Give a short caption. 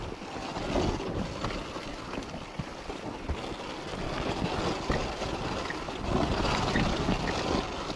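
Wind rushing over the microphone and running noise from a Sur-Ron electric dirt bike in motion, broken by frequent short knocks.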